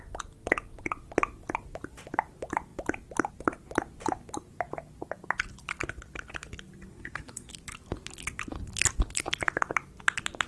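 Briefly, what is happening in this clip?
Wet mouth and tongue clicks made right at the microphone, as ASMR mouth sounds.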